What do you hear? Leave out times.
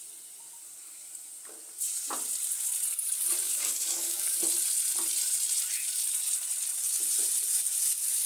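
Onion-and-spice gravy sizzling in a hot frying pan while a metal spoon stirs, scrapes and taps the pan.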